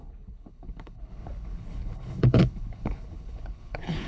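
Handling noise from a camera being picked up and moved: low rubbing and small knocks on the microphone, with one louder bump about two and a half seconds in.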